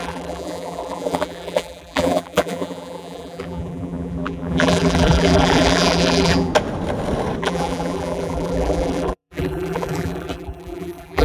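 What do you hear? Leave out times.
Skateboard on concrete: wheels rolling.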